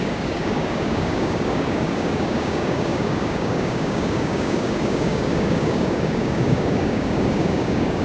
Chaikou Diving Area, Lüdao Township - Diving Area
Diving Area, sound of the waves
Zoom H2n MS +XY